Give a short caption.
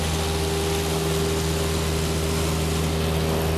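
Single-engine light airplane's piston engine and propeller running at takeoff power during lift-off and climb-out, heard inside the cabin as a loud, steady drone.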